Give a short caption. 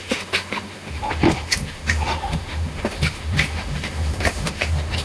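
A person eating rice and curry by hand, heard up close: chewing and small clicks and smacks of mouth and fingers on the plate, over a faint steady hum.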